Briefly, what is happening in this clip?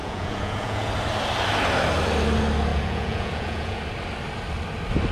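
A motor vehicle passes on the road.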